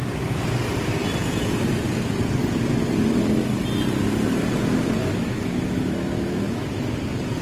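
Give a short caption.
Motorcycle and car engines in slow, stop-and-go traffic, heard from a motorcycle riding among them: a steady low drone of idling and creeping engines.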